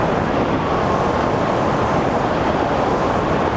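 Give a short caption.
Freefall wind blasting over an action camera's microphone during a tandem skydive: a loud, steady rush of wind noise.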